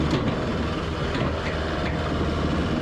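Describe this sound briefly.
Komatsu crawler dozer's diesel engine running steadily under load while the machine pushes brush with its root rake.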